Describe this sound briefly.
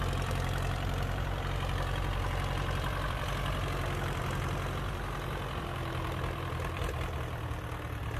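Belarus tractor's four-cylinder diesel engine running steadily at low speed as the tractor works through mud.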